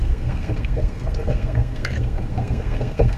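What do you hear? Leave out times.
Kayak being paddled through choppy water: water lapping and splashing at the hull, with scattered small splashes and knocks from the paddle and a steady low wind rumble on the action camera's microphone.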